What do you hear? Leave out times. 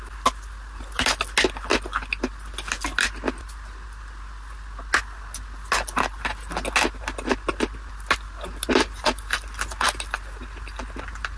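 Close-miked biting and chewing of a dry, brittle chunk of food.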